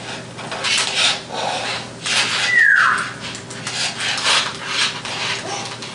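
Typing on a MacBook Pro laptop keyboard: irregular key clicks. About two and a half seconds in, a pet parrot gives one loud, short falling whistle.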